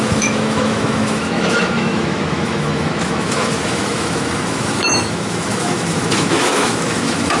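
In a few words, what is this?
metal tools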